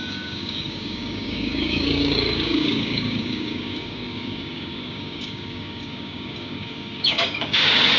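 Drum coffee roaster running while a just-finished roast of beans pours from the drum into the cooling tray and the tray's stirring arm turns them. About seven seconds in, a few clicks come and then a loud, steady hiss starts.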